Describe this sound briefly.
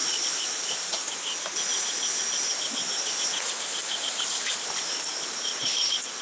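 Night insects, crickets among them, calling.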